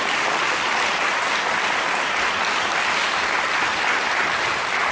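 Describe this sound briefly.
Audience applauding.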